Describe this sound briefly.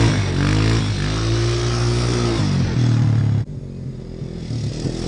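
A small off-road vehicle engine revving up and down.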